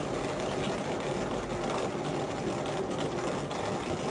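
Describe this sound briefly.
Hand-cranked coffee grinder grinding whole coffee beans.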